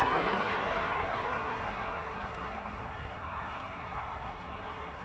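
Jet airliner passing, the broad rush of its engines loudest at first and fading steadily as it moves away.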